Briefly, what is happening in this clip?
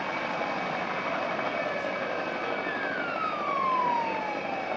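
Fire engine siren wailing.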